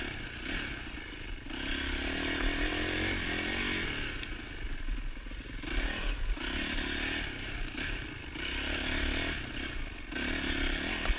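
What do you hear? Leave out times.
2007 Yamaha YZ450F single-cylinder four-stroke dirt bike engine being ridden along a trail.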